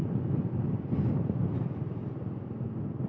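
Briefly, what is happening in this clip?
Steady road and engine noise from a moving vehicle.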